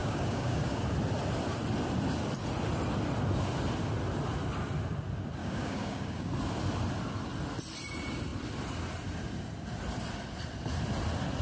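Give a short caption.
Freight train of autorack cars rolling past: a steady rumble of steel wheels on rail, with a continuous high-pitched wheel squeal over it.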